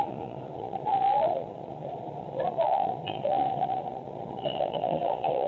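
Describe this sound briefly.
Pigeons cooing close to the microphone.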